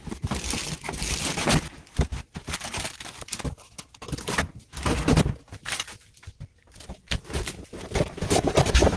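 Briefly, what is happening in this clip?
Cardboard packaging being opened and handled: box flaps and inner cardboard tearing and rustling, plastic wrap crinkling, and now and then a sharp knock as a part is set down. The sounds come in irregular bursts with short pauses.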